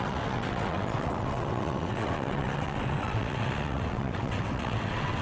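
Freight train rolling past, a steady noise of wheels on rail.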